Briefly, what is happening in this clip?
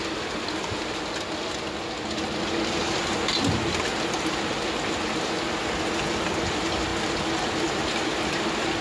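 Heavy rain falling steadily as an even hiss.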